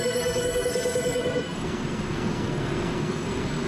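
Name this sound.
telephone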